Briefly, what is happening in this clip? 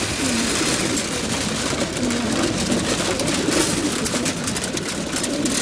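Racing pigeons cooing in a dense chorus inside the crates of a pigeon transport truck, over a constant bright hiss; the enclosed space makes it sound close and boxy.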